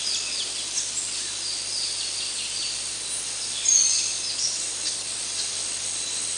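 Tropical rainforest ambience: a steady high insect drone with a few short, high bird chirps, the clearest about four seconds in and again near the end.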